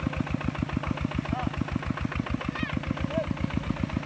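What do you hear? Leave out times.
Kubota walking tractor's single-cylinder diesel engine running steadily with an even, rapid beat while it drives its wheels in deep paddy mud.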